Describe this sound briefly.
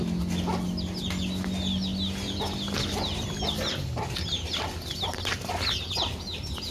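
Chicks peeping continuously in many short, high, falling chirps, with chickens clucking.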